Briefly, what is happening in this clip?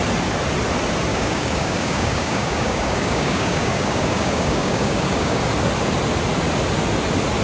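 Niagara River's class 6 whitewater rapids rushing in a steady, unbroken roar of churning water.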